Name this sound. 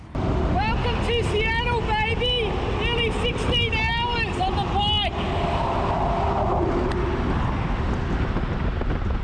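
motorcycle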